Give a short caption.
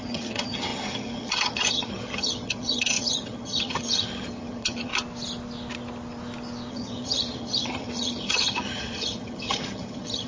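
Light clicks and taps of hand work at the alternator's back battery terminal as the new 10 mm nut is threaded onto the stud, over a faint steady hum.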